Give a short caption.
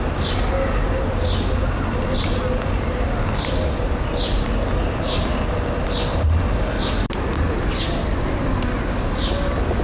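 Outdoor ambience.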